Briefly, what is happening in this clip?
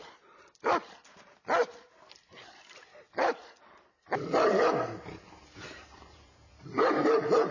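German Shepherd dog of the old East German (DDR) type barking defensively, over and over.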